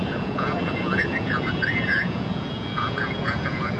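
A faint, thin voice coming from a mobile phone's speaker, heard over a steady hum of outdoor crowd and traffic noise.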